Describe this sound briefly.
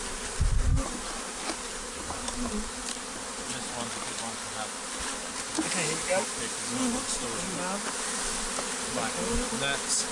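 Honey bees from an opened hive buzzing in a steady hum.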